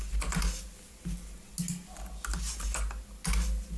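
Typing on a computer keyboard: irregular keystrokes, with one louder knock about three and a half seconds in.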